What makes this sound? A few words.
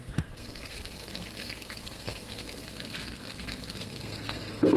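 water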